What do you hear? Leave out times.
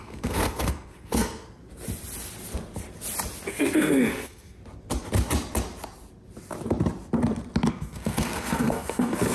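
Cardboard shipping box being opened by hand: packing tape being cut and torn, flaps pulled open, and paper and an insulated liner rustling and crinkling. There are scattered sharp clicks and knocks, and a longer stretch of rustling later on.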